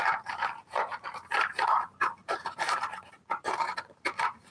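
Small pack of trading cards being opened by hand: its wrapper crinkling and tearing in a string of short, irregular rustles.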